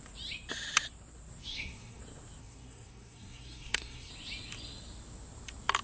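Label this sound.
bird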